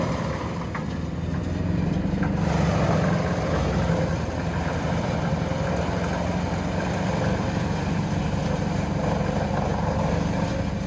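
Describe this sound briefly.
Tractor-powered Junkkari HJ500 wood chipper running steadily, with stretches of louder, noisy chipping as logs are fed through it and chips are blown out of the spout.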